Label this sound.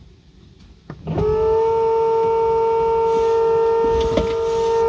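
hydraulic pump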